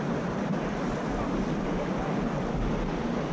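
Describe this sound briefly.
Steady rush of a small creek's water flowing over riffles and rocks.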